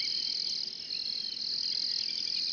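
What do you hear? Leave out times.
Crickets and other insects chorusing: a steady high trill that drops out for a moment a few times, over a busier layer of softer chirps and pulses.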